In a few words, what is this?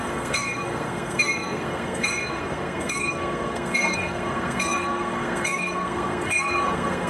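train bell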